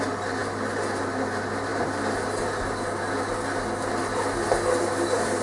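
A bandsaw running steadily in the background with a constant low hum, while moulding sand is packed by hand into a wooden flask and tamped with a wooden rammer, giving a few soft knocks a little past four seconds in.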